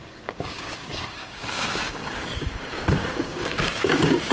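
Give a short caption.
A camping tent being unpacked and handled: fabric rustling and several sharp knocks.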